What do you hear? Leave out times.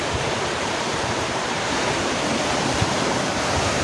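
Sea waves breaking on the shore close by.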